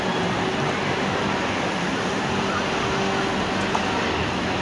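Steady rushing splash of a dancing fountain's water jets falling into the pool, with voices in the background and a single sharp click about four seconds in.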